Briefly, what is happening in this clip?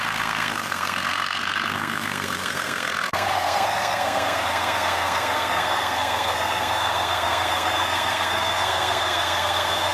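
Diesel engine of an 8x8 Tatra trial truck running steadily at low speed on a steep climb.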